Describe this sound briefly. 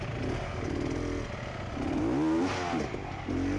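Off-road dirt bike engine revving in repeated bursts of throttle.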